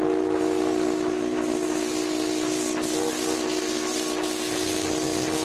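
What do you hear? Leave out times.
Steam locomotive whistle blown in one long, sustained chord of several notes, over a hiss of steam.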